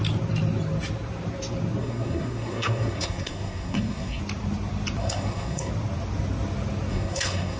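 Small metal parts of a VE-type diesel injection pump clicking and ticking as they are pressed and aligned by hand inside the pump housing, with one sharper click near the end. A steady low hum runs underneath.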